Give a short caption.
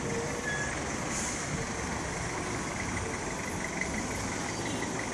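Steady vehicle engine and traffic noise.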